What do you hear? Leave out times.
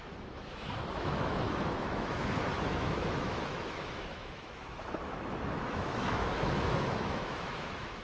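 Small Baltic Sea waves washing up on a sandy beach.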